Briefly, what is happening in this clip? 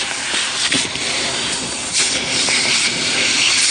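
Vacuum cleaner running steadily, its crevice tool sucking up dust, lint and grit from a heap on cardboard. Small debris clicks and rattles as it is drawn up the tube.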